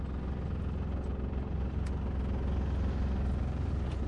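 Boat outboard motor running steadily under way, with wind and water hiss. It runs evenly, seemingly working fine after earlier losing revs and stuttering.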